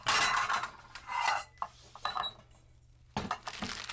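Stainless steel pots and pans clanking against each other as they are handled, with several ringing knocks in the first half, then a crinkle of plastic wrapping near the end.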